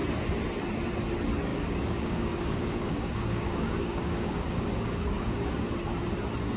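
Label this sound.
diesel locomotive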